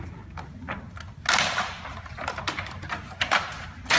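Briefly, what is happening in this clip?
Die-cut skin-packaging cards and the plastic-film waste skeleton being pulled by hand out of a cutting die. Irregular sharp clicks and crackles of cardboard and film, with rustling in between.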